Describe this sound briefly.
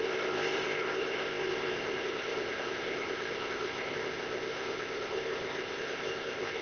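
Arm-mounted pet grooming dryer blowing steadily: rushing air with a steady motor whine over it.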